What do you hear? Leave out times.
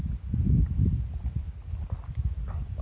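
Close handling noise from hiking gear: low rumbling and rustling from the camera being moved, broken by sharp clicks and knocks.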